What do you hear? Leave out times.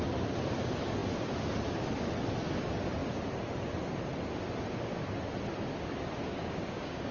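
Ocean surf.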